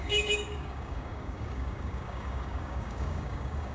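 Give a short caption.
Steady low rumble throughout.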